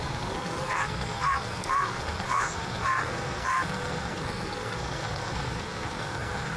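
Carrion crow cawing six times in a quick series, about two calls a second, over a steady low rumble.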